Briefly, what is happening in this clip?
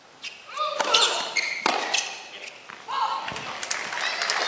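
Tennis ball bounced a few times on the court before a serve, faint.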